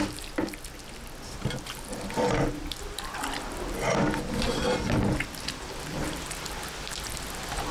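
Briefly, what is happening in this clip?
Hands rubbing wet masala paste into scored chicken pieces in a bowl: irregular wet squishing and smearing, with a few short knocks.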